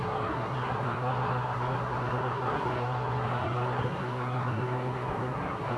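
Steady airport background drone: a low hum under an even hiss, with no breaks or changes.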